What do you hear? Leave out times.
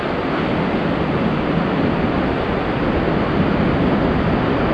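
Ocean surf washing steadily against rocks, with gusty wind buffeting the microphone as a low, uneven rumble underneath.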